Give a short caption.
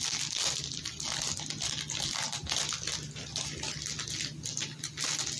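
Wrapper of an individually packed chocolate snack cake crinkling and crackling as it is handled and torn open.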